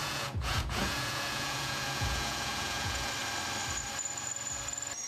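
Cordless drill boring a hole through a plate on a go-kart frame. It stops briefly about half a second in, then runs steadily with a high whine.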